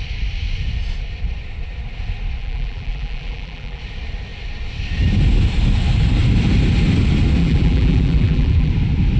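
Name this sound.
wind noise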